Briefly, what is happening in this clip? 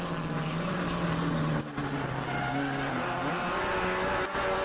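Classic Mini's four-cylinder A-series engine racing at high revs, heard from inside the cabin.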